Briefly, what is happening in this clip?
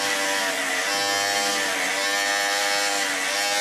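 Corded electric hair clipper buzzing steadily, its pitch dipping briefly several times.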